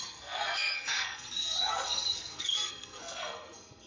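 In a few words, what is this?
parrot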